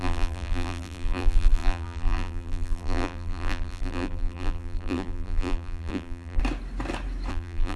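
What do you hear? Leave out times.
Frozen ice being bitten and chewed close to the microphone: a rapid, uneven run of sharp crunches and cracks, with a steady low hum underneath.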